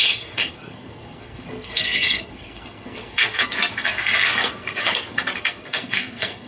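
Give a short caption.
Steel reinforcing bars being worked for a tie beam.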